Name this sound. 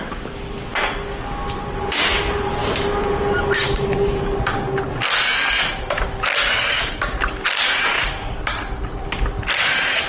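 power driver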